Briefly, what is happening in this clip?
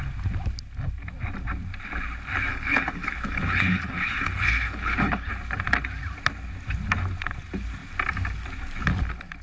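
Wind buffeting a GoPro's microphone on a 29er skiff sailing fast in heavy air, a heavy low rumble over the rush of water and spray along the hull. Frequent sharp slaps and knocks as the hull hits the chop.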